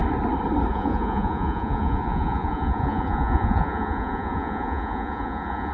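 Steady low rumble of idling diesel locomotives, with a car passing on the road.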